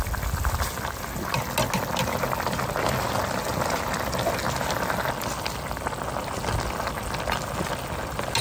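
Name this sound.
boiling broth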